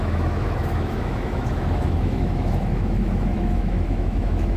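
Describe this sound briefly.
Steady low rumble and hum of a Siemens C651 metro train car running, heard from inside the saloon.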